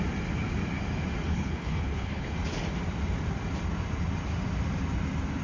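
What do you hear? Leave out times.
Container wagons of a freight train rolling past: a steady rumble of steel wheels on the rails.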